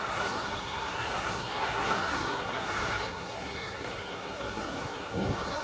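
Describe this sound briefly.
Long container freight train passing close by: a steady rumble and rush of wheels on rail.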